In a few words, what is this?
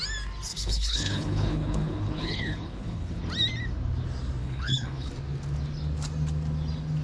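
kitten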